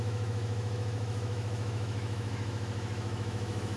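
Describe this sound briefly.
Small tandem-drum asphalt road roller's engine running steadily as the roller drives along the road, a constant low drone.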